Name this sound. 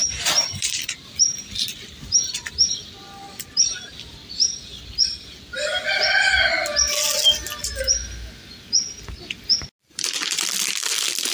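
foil wrapper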